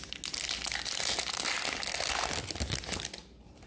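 Foil wrapper of an Upper Deck Series 2 hockey card pack being torn open and crumpled in the hands: dense crinkling that stops after about three seconds.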